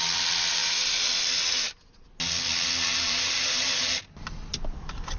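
Cordless electric ratchet running in two steady bursts of about two seconds each with a short pause between, driving a fastener through a long extension into a plastic bracket.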